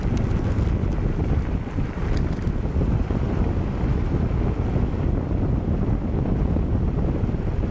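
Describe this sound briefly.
Heavy wind buffeting on the microphone of a GoPro mounted by the wheel of a moving e-scooter, over a steady road rumble.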